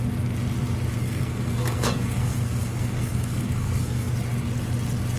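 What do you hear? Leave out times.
Melted butter with minced garlic and sugar sizzling in a small saucepan over a gas flame while a silicone spatula stirs it.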